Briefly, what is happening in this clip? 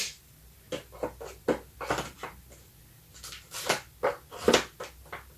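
Scattered short rustles and light plastic clicks, irregular, of hair rollers and their plastic clips being unclipped and pulled out of hair.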